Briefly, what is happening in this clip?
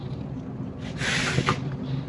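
A few short, soft rustles, like packaged hair extensions being handled.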